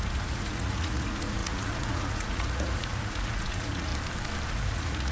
Utena, Lithuania, in the well
small omni microphones in the well. usual drone, rain drops and black woodpecker in the distance.